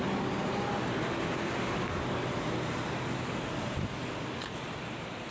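Steady rushing wind on the phone's microphone over the hum of distant city traffic, with a light knock about four seconds in.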